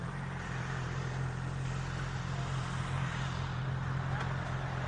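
Motorcycle engine idling steadily, a constant low hum heard close up through a helmet-mounted camera.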